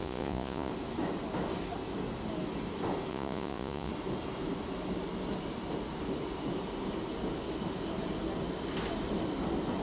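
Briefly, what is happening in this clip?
Interior of a 1985 R62A subway car running through the tunnel: the steady rumble of wheels on rail under a constant low hum.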